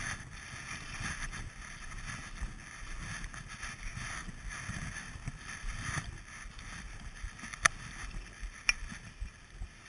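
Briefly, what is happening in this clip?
Skis sliding over groomed snow.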